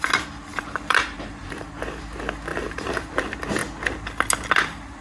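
Pine rails fitted with bolts and ball bearings being handled and set down on a plywood board: a few sharp wooden and metal clacks, the loudest about a second in and near the end, with lighter clicks and rubbing between.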